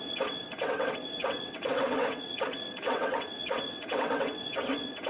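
Stepper-motor drive of a CNC plasma table moving the torch gantry on a dry run, with the torch not firing, as it traces the cut path. It goes in short stop-start moves, about three a second, each with a high whine.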